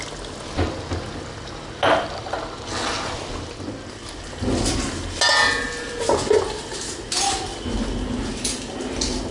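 A metal ladle knocking and scraping in a steel karahi of curry, then a steel lid set on the pan with a ringing metallic clang a little past halfway, followed by a few lighter knocks.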